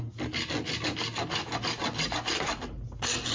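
Hand backsaw cutting a small half-inch PVC pipe fitting in quick, even strokes, trimming it to fit. The strokes break off briefly about two and a half seconds in, then resume louder.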